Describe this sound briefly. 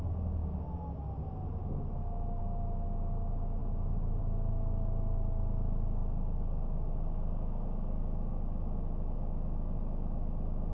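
The diesel engine and drivetrain of a 1992 MAN SL 202 city bus running under way, heard from inside the bus.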